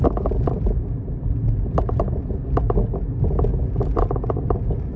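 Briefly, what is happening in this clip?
Car cabin noise while driving: a steady low rumble from the road and engine, with frequent short knocks or rattles.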